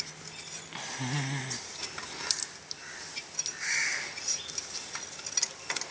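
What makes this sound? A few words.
brake parts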